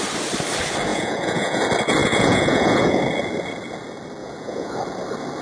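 Pyrotechnic spark fountain on a toy tractor hissing and crackling as it throws sparks, flame and smoke. It is loudest about two to three seconds in, then eases.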